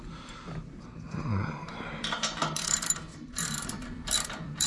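Socket ratchet wrench clicking in quick runs as it turns the U-bolt nuts on a Brunswick pinsetter's pinwheel mount, with a louder metallic ring near the end.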